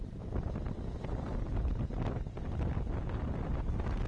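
Wind buffeting the microphone of a camera on a moving vehicle, a steady low rumble with no clear engine note.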